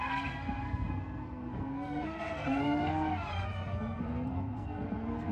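Drift cars sliding through a corner: engines revving up and down at high revs while the tyres skid and squeal.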